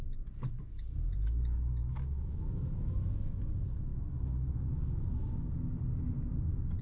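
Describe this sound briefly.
Inside the cabin of a Fiat 500 driving slowly over cobblestones: a steady low rumble of tyres and running gear, with light ticks at times.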